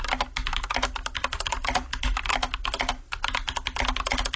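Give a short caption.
Dense, irregular clicking and tapping, like fast typing on a keyboard, over a faint steady hum.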